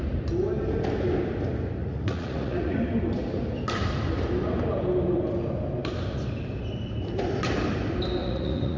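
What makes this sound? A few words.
badminton racket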